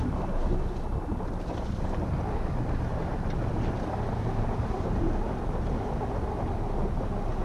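Steady wind buffeting the microphone, a low, even rumble. There are a few faint ticks near the start and again near the end.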